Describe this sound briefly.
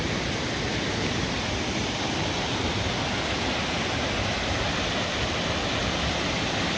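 Steady rush of waterfalls and cascading stream water.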